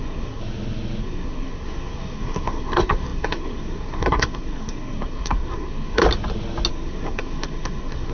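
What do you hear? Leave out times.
Metal tool tapping, scraping and prying at a Henry vacuum cleaner's motor as it is stripped for scrap.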